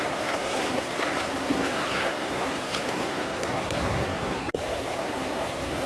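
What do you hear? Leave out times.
Steady rushing noise of flowing water, with a few short sharp clicks scattered through it.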